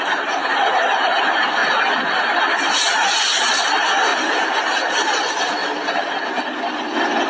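People laughing over steady background noise, a little louder about two and a half seconds in.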